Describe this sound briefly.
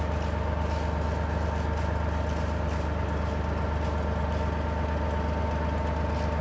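Compact tractor engine running at a steady speed while driving a PTO boom-sprayer pump, with a steady thin whine over the low hum.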